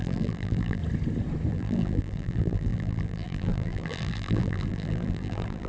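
Wind buffeting the microphone in a fluctuating low rumble, over choppy shallow water lapping and sloshing.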